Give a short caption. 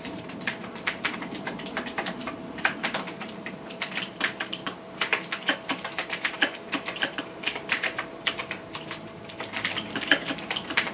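Typing on a computer keyboard.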